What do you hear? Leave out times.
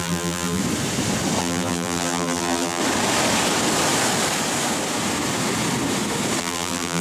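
Ocean surf: waves washing in and breaking, a steady rushing noise.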